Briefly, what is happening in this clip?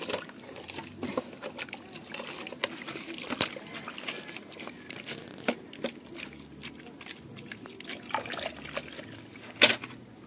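A wooden paddle stirring and knocking against an aluminium pot of wet animal-feed mash made of sweet potato leaves and grain, with sloshing and scraping.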